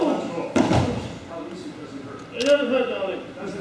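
A sharp slap on a padded mat about a second in, typical of a pinned aikido partner striking the mat, with a smaller knock near the third second. Low voices can be heard around them.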